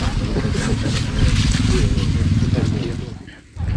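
Indistinct voices of several people talking over a steady low rumble. The sound cuts out abruptly about three and a half seconds in, then resumes.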